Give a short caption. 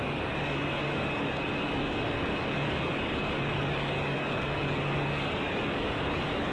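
Electric motor and propeller of a Hobbyzone Super Cub RC plane, heard close up from a camera on the plane.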